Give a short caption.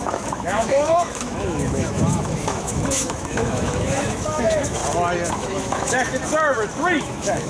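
Indistinct talk from players and onlookers, with scattered sharp knocks of the paddleball being hit with paddles and bouncing off the wall and concrete court.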